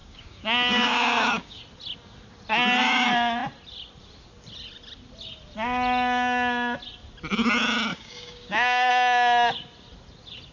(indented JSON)
{
  "title": "marnach, farmstead with sheeps",
  "date": "2011-09-13 18:03:00",
  "description": "On the backyard of a small farmstead. A small group of sheeps standing close together blaaing plus the sound of the vivid sparrows from a tree bush nearby.\nMarnach, Bauernhof mit Schafen\nAuf dem Hinterhof eines kleinen Bauernhofes. Eine kleine Gruppe von Schafen steht eng beieinander und blökt, sowie das Geräusch von den lebhaften Spatzen auf einem Baum in der Nähe.\nMarnach, ferme avec moutons\nDans la cour d’une petite ferme. Un petit groupe compact de moutons bêlant, plus le son de moineaux agités dans un arbre proche.",
  "latitude": "50.05",
  "longitude": "6.06",
  "altitude": "521",
  "timezone": "Europe/Luxembourg"
}